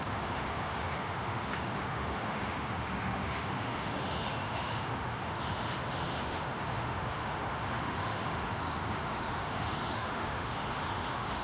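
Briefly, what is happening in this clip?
Outdoor ambience with a steady high insect drone and faint scattered chirps.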